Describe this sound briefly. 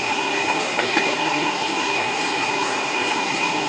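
Steady whirring hum of a small motor or fan, with a thin high whine held at one pitch.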